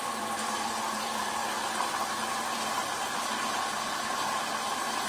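Hoover DYN 8144 DX front-loading washing machine running a program: a steady, even whirring hum that holds at one level throughout. The machine is working normally, its E03 fault cleared.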